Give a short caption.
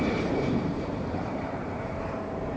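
Airbus A320-214's twin CFM56-5B turbofans at takeoff thrust as the jet lifts off and climbs away.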